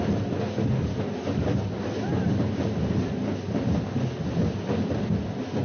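Dense hubbub of a large crowd, many voices mixed together, over a continuous low rumble.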